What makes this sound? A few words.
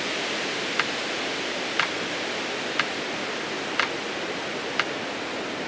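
metronome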